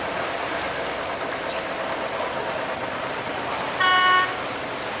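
Steady rush of turbulent water through an open sluice gate. A wooden cargo boat is forcing its way through it. About four seconds in, a horn sounds once for about half a second.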